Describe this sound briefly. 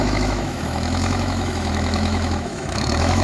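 Manitou TLB 844S backhoe loader's diesel engine running, its speed rising and falling several times as the loader works, with a couple of sharp knocks.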